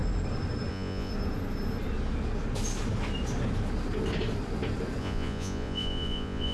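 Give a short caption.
Solaris Urbino 12 IV city bus running, a steady bed of engine and road noise.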